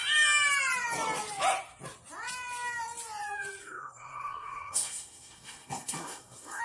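Cats yowling at each other in a standoff: a series of long, drawn-out calls, each sliding down in pitch, with short gaps between them.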